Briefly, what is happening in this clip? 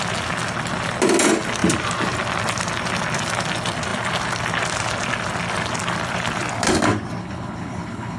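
Pot of sinigang, tilapia in tamarind broth, at a rolling boil with a steady bubbling hiss.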